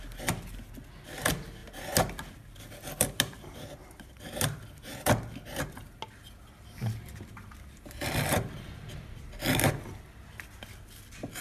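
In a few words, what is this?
carving chisel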